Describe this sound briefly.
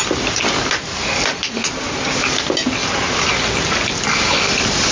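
Forks clinking and scraping against plates during a pasta meal, with many small irregular clicks and a few brief metallic pings.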